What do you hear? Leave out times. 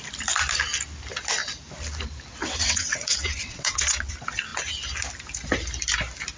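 Someone chewing and crunching a crunchy snack close to the microphone, with irregular clicks and low thumps from the phone being carried while walking.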